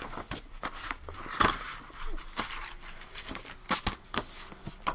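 Paper rustling and crinkling as a hardback book and its paper wrapping are handled, with scattered sharp taps and clicks, the loudest about one and a half seconds in and again around four seconds.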